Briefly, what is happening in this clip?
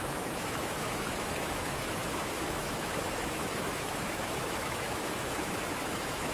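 Bronze duck water fountain: falling water splashing with a steady, even rush.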